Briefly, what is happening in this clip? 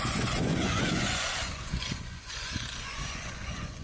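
Electric 1/8 RC truggy (Team Associated RC8T e with a Castle Mamba Monster Max and a 2200kv brushless motor) driving fast on dirt.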